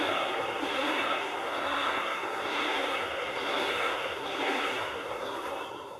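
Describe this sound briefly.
A train running past at close range.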